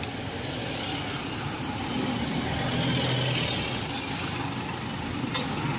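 Street traffic: car engines running with a low hum, and a vehicle passing close by that gets louder about two and a half seconds in. A brief high squeak comes about four seconds in, and the sound cuts off suddenly near the end.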